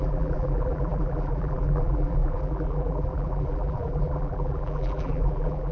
Tallinn, Baltijaam railside fence - Tallinn, Baltijaam railside fence (recorded w/ kessu karu)
hidden sounds, resonance inside two sections of a metal fence along tracks at Tallinns main train station
Tallinn, Estonia